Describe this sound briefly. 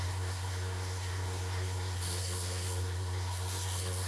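A steady low hum, the loudest sound, with several short bursts of dry rubbing as a hand works oil into maida flour in a plastic bowl.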